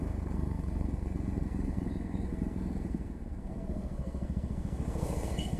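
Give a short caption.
Bajaj Pulsar NS160's single-cylinder engine running as the motorcycle rides along, heard from the rider's seat.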